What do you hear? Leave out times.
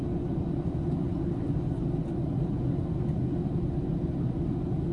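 Steady low cabin drone inside a Boeing 737-700 on the ground after landing, its CFM56-7B engines running at idle.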